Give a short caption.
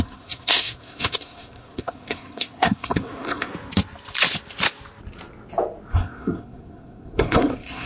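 Plastic wrap crinkling as it is pulled off a metal tray, with irregular clicks and clatters of metal trays being slid onto the shelves of a home freeze dryer.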